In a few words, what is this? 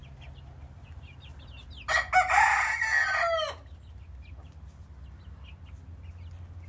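rooster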